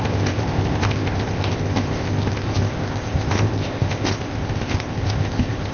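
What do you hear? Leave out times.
Chicken curry simmering in its own released juices in a pot, with scattered small pops and crackles over a steady low hum.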